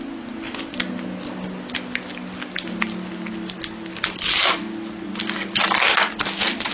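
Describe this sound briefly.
Plastic packaging being crinkled and torn by hand.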